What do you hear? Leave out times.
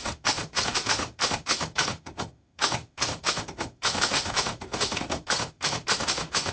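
A 1927 Underwood Standard four-bank typewriter being typed on: quick runs of type bars striking the platen, broken by a few pauses.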